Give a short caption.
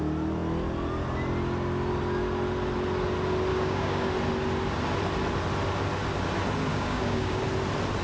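Hypercar accelerating flat out from a standstill, heard from onboard.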